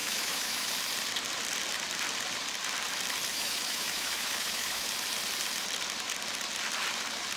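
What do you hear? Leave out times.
Steady rushing hiss of wind and tyre-on-road noise from a road bike riding at speed on a highway, with wind buffeting the microphone and traffic passing. The hiss swells slightly a few times.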